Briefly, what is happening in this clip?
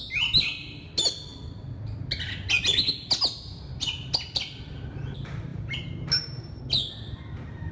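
Oriental magpie-robin singing: a varied run of clear whistled notes, slides and sharp clicking chirps in busy phrases, broken by short pauses.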